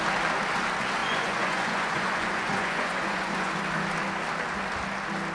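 Audience applauding steadily, slowly dying down near the end.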